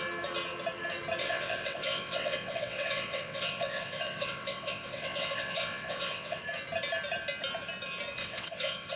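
Bells worn by a grazing flock or herd clanking irregularly: many overlapping, uneven strikes from several bells as the animals move and graze.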